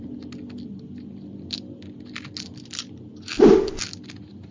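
A hard plastic candy-filled toy striking a stone mortar: a few faint light ticks, then one sharp clack about three and a half seconds in that dies away quickly.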